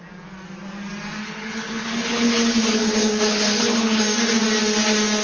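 Several Rotax 125 cc two-stroke kart engines racing at high revs. The note grows louder over the first two seconds and rises slightly in pitch as the pack accelerates, then holds steady and loud.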